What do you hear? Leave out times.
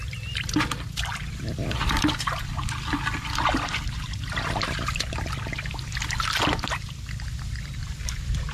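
Hands digging and groping in wet mud and shallow water: irregular squelches, splashes and wet slaps, with dripping and trickling water, over a steady low rumble.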